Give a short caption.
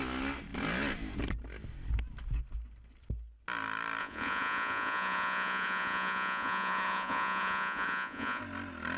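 Quad bike (ATV) engines revving and running, in several short clips cut one after another, so the sound changes abruptly a few times.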